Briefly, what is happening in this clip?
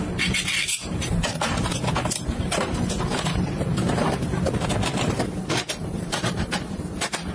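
Hard plastic refrigerator organizers and storage bins clacking and knocking against each other and the glass shelves as they are handled and set in place: many quick, irregular clicks over a steady low hum.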